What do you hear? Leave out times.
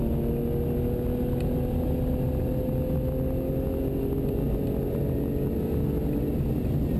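Porsche 964's air-cooled flat-six engine under hard acceleration, heard from inside the cabin.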